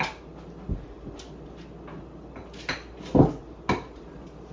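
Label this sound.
spoon and bowl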